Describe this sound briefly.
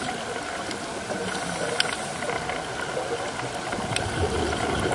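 Underwater ambience on a reef.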